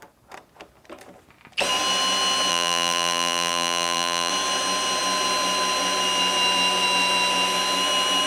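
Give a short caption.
A few light clinks.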